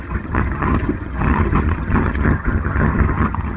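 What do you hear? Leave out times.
Whitewater rushing and spraying past a surfboard as it rides a breaking wave, with heavy wind and water buffeting on the board-mounted camera's microphone.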